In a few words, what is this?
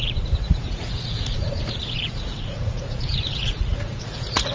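bird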